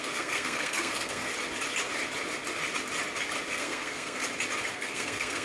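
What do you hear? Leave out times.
Steady rain falling on the enclosure roof: a constant hiss with a dense patter of drops.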